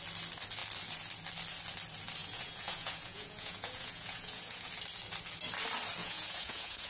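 Fried rice sizzling in a hot pan as a perforated steel spatula stirs it, with scraping and quick clicks of the spatula against the pan. The stirring gets louder about five and a half seconds in.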